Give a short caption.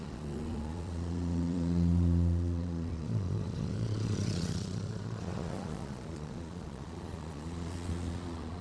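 City street traffic.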